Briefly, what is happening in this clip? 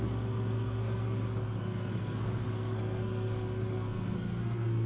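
Compact tractor engine running steadily, heard from inside the cab while the tractor is driven slowly.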